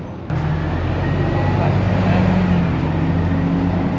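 A motorcycle engine idling steadily. It comes in suddenly about half a second in and stays loud.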